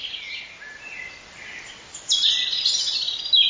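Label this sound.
songbird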